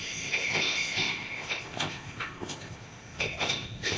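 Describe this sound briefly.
Automatic coffee-capsule filling and sealing machine running.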